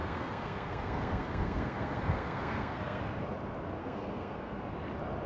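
Airbus A321neo's jet engines at takeoff thrust as the airliner rotates and lifts off, heard as a steady, even rumble.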